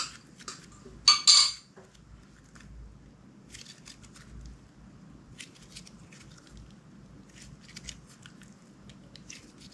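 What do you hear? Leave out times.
Clear slime being handled and mixed: irregular sticky clicks, pops and crackles.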